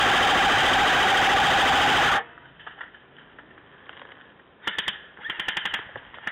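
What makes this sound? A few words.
airsoft gun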